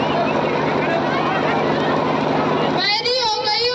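A girl's voice speaking into a microphone through a loud PA system, over a steady noisy drone; the voice comes through clearer about three seconds in.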